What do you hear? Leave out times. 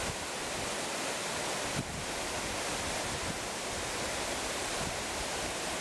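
Waterfall cascading down a rock face into its plunge pool: a loud, steady rush of falling water.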